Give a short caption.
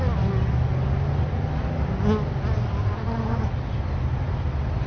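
Carniolan honey bees buzzing as they fly in and out of the hive entrance close to the microphone.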